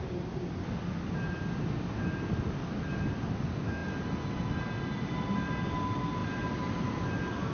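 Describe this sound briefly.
Vienna U-Bahn U4 train running along the track below: steady rumble of wheels on rails.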